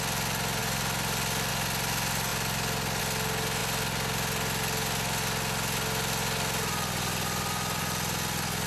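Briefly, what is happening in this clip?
Small engine driving the hydraulic pump of an M-50 stone splitter, running steadily, with its note shifting slightly a couple of times.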